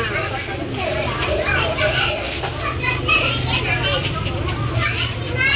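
Several people talking at once, some of them high-pitched voices like children's, over a steady low hum.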